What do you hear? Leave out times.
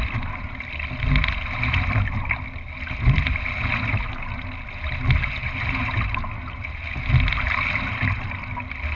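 Racing single scull under way, heard from a camera mounted on its deck: a steady rush of water and hull rumble.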